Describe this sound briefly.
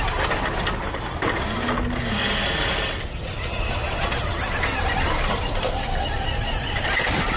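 WPL B-1 1:16 RC truck's small electric motor and geared drivetrain whirring as it crawls over dirt, with frequent small crunches and clicks from the tyres on soil and grit.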